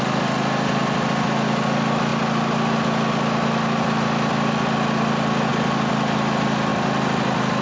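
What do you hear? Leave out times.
Briggs & Stratton 26 HP twin-cylinder lawn tractor engine starting: a few short clicks.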